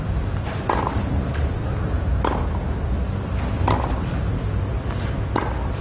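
Tennis rackets striking the ball in a baseline rally: four sharp hits about a second and a half apart, over a steady low hum.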